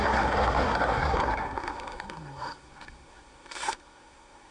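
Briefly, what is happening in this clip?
The P-51D Mustang model plane's motor and propeller running as it taxis on asphalt, heard from the onboard camera.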